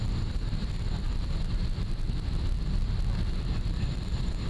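Boeing 777-200 cabin noise on approach: the steady low rumble of the jet engines and rushing air, heard from a window seat.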